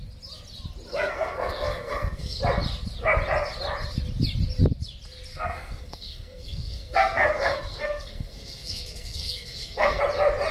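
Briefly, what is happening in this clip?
Repeated short animal calls, dog-like barks and yelps.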